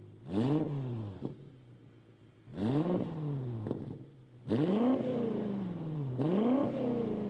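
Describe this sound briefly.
BMW F90 M5's twin-turbo V8 revved in quick blips from idle through the factory M Sport exhaust, each rev rising and falling.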